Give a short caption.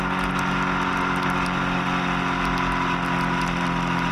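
Motorcycle engine running at road speed, heard from on board with wind noise.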